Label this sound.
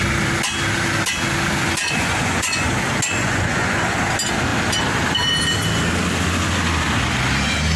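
hammer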